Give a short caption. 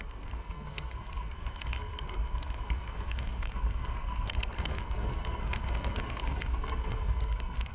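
Motorcycle riding on a rain-wet road.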